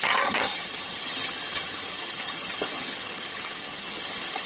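Two quick clattering knocks of cooking gear being set down, a wooden cutting board and metal tongs, in the first half-second, followed by a quiet steady hiss with a few faint ticks.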